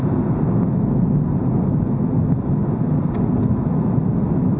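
Steady low rumble of a car's engine and tyres at road speed, heard from inside the moving car.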